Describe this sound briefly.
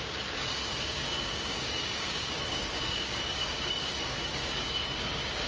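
Gas turbines of a TriCat 45M high-speed catamaran ferry running at low power while manoeuvring: a steady rushing noise under a high, steady turbine whine.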